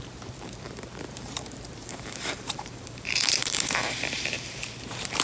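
Freshly made jelly cube slime, still full of air bubbles, being squished and stretched by hand, giving wet crackling and popping. It is faint at first, with a louder burst of crackles about three and a half seconds in and more near the end.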